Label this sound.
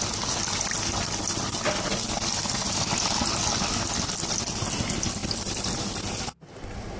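frying chicken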